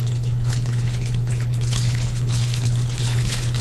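Plastic packaging crinkling and rustling in irregular bursts as small LED deck lights are handled and pulled from their wrapping, over a steady low hum.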